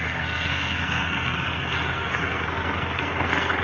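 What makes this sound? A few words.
tractor engine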